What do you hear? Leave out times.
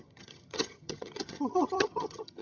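A freshly landed fish flapping in a landing net on a bamboo-slat deck.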